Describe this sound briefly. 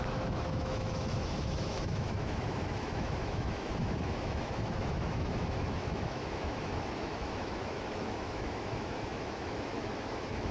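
Wind buffeting the microphone, giving irregular low rumbles over a steady outdoor hiss.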